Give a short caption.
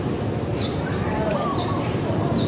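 Birds calling in the background.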